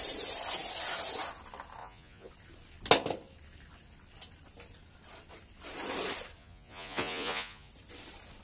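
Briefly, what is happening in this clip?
A squeegee dragged in short strokes across a wet carpet.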